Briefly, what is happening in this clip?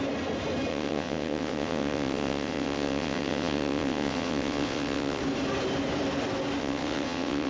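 Freight train of autorack cars rolling past at steady speed, steel wheels running on the rails with a steady droning tone over the noise.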